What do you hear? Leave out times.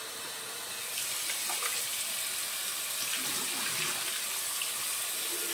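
Water running and splashing into a sink basin as a coffee maker's clear plastic water tank is rinsed and emptied.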